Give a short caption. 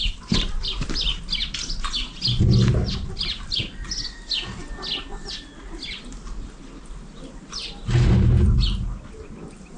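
Chickens clucking.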